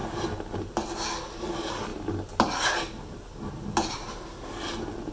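Measuring scoop scraping through flour in a bowl and shaking flour into a bread machine pan: about four soft rasping shushes, each starting with a light click.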